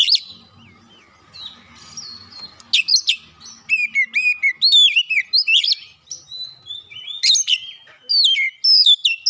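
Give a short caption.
Oriental magpie-robin singing: phrases of quick, varied whistled notes that swoop up and down, broken by short pauses.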